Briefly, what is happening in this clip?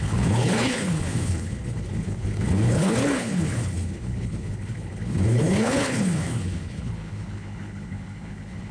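1992 Suzuki Bandit 400V's inline-four engine idling through a Yoshimura aftermarket muffler.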